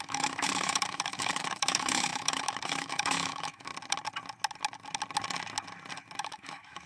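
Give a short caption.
Mountain bike with a Springer dog-leash attachment rolling over cracked pavement: constant rattling and clatter from the bike and its fittings, with a steady hum underneath.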